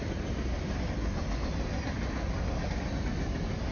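Freight train cars (tank cars and covered hoppers) rolling past, giving a steady rumble of steel wheels on rail.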